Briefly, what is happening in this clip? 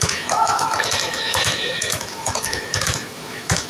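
Typing on a computer keyboard: faint, irregular key clicks.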